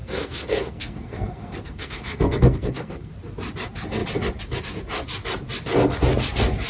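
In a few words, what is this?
pastel drawing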